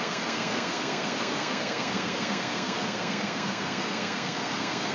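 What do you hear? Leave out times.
Steady, even rushing noise of a rail-car coal unloading system at work, its main discharge conveyor running and carrying coal.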